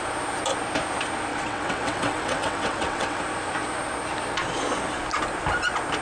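Irregular light clicks and knocks of plastic and metal parts being handled while working the front panel off a Sony CDP-491 CD player. There is a sharp click right at the start, another about four seconds in, and a quick cluster of clicks near six seconds, over a steady background hiss.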